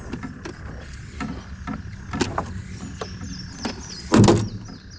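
Knocks and rustles of a limb line and its branch being handled by hand from a metal jon boat, with one much louder knock about four seconds in.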